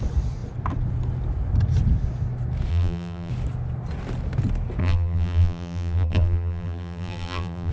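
Plastic lure bag crinkling, with scattered clicks and knocks of fishing gear being handled aboard a kayak, over a steady low rumble.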